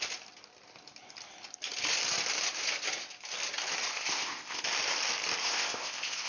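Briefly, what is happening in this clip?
Aluminium foil and wax paper crinkling as they are folded and crimped by hand into a parcel.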